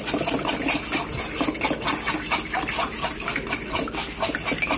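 Fork whisking beaten eggs in a stainless steel bowl: liquid sloshing with quick, irregular taps and scrapes of the fork against the metal.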